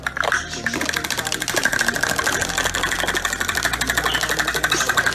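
Rapid, even rattling from a sun conure bobbing its head fast with a red plastic cup.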